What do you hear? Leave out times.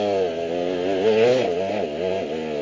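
Motorcycle engine revving up and down over and over, the pitch wavering with each blip of the throttle.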